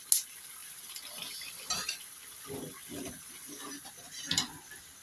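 A few light clanks and scrapes of cookware on a gas stove: about two seconds in, again around three seconds, and near the end, as a steel pot is lifted off and an aluminium wok of chicken curry is shifted on the burner.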